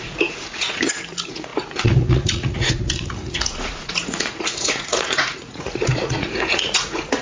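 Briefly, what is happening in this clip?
Wet eating sounds of two people chewing chicken and fufu with okra soup eaten by hand: a constant irregular run of smacks, squelches and sucking clicks.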